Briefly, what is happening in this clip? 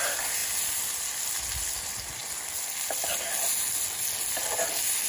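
Chopped black taro stems and smoked pork sizzling in oil in an iron kadai while a steel ladle stirs them.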